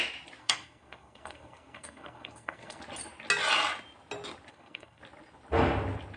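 A stirring spoon knocks and scrapes against an aluminium kadhai while mixing grated carrots simmering in milk. There are two sharp clinks near the start, then two longer scrapes, about 3.3 and 6 seconds in.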